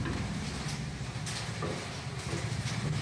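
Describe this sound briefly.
A steady low engine rumble, like a vehicle idling, runs throughout, with a few short, light metal clinks as the steel front axle beam is shifted into place on its centre-pin housing.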